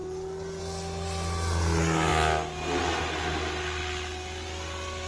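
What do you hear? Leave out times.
SAB Goblin 500 electric RC helicopter flying.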